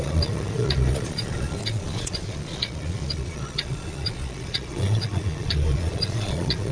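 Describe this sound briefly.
Semi-truck's diesel engine rumbling low in the cab as the truck rolls.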